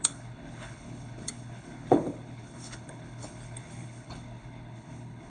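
A sharp click, then a smaller one, and a louder, duller knock about two seconds in: small things handled on a wooden workbench, over a steady low hum.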